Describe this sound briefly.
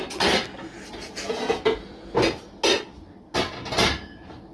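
Pots and pans clattering and knocking as they are rummaged through in a low kitchen cupboard and one is taken out, the cupboard door handled too: a string of irregular sharp knocks.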